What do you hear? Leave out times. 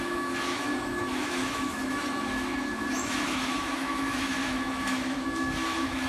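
Machinery of the Carrousel des Mondes Marins, a large mechanical carousel, running as it turns.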